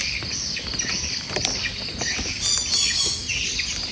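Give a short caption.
Insects trilling steadily outdoors, with birds calling now and then and a few light clicks and rustles close by.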